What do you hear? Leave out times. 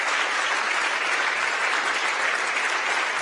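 A large audience applauding, steady sustained clapping with no let-up.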